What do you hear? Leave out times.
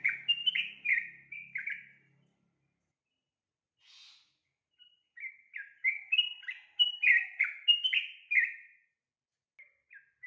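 A female yellow-vented bulbul (trucukan) giving its fast, bubbling chatter of short notes in four bursts.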